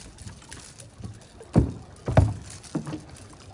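Water splashing and lapping against a small boat's hull, with scattered small knocks and two louder splashes a little over two seconds and about two and a half seconds in.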